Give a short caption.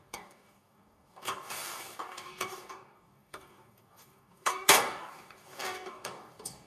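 A thin galvanized sheet-metal tray clattering against the steel bed of a magnetic sheet-metal folder: a series of sharp clanks and scrapes as it is worked with pliers and shifted about.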